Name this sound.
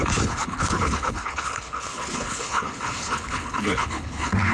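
dog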